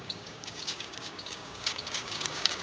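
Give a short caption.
A puppy crunching dry kibble from a steel plate, the pellets rattling and clicking against the metal in quick, irregular clicks.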